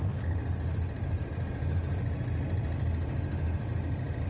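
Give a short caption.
Steady low rumble of a car's engine and tyres while driving along a road, heard from inside the cabin.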